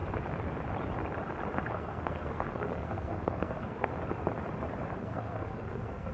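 Muddy water running and splashing steadily through a plastic sheet used as a fish trap, with small scattered crackles as the wet plastic is handled.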